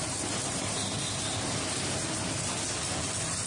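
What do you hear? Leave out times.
Pressure washer spraying water onto a motorcycle: the water jet hisses steadily over the washer's pump motor running at a constant hum.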